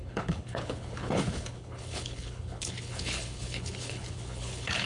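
Plastic bubble wrap crinkling and rustling as it is handled and pulled away from a boxed tool, with scattered clicks and a sharper crackle about a second in.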